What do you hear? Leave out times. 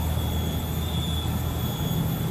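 Insects droning in a steady, shrill, high pitch, with a low rumble underneath and two faint ticks.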